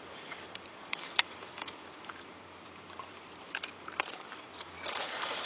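Clear plastic bag crinkling as a hand rummages in it for dog treats, and a small dog taking a treat from the fingers and chewing it. There are scattered small clicks and crackles, with a short, louder rustle near the end.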